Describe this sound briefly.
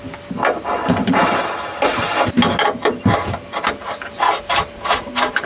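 Lawnmower flywheel's starter clutch being turned and lifted off by hand.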